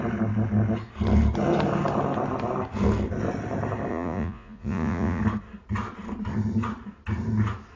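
Belgian Malinois play-growling with a rag tug toy clenched in its mouth: a continuous low growl for about five seconds, then a run of shorter growls with brief breaks between them.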